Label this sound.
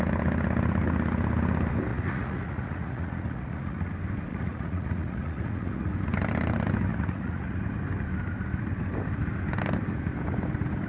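motorcycle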